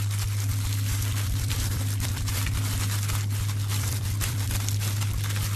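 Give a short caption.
Thin disposable plastic gloves crinkling and rustling as hands press rice into fried tofu pouches.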